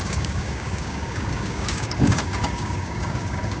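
Swamp tour boat's engine idling, a low steady rumble, with one brief low sound about two seconds in.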